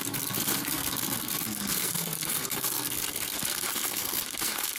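Fresh broccoli florets tumbling from a plastic bag into a ceramic bowl: a continuous rustle of plastic and many small knocks of florets landing, over a steady low hum.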